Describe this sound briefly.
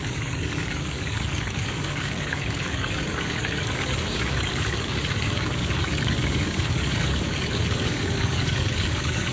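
Dumplings sizzling and bubbling in a wok of hot deep-frying oil, a steady crackling hiss, over a steady low rumble.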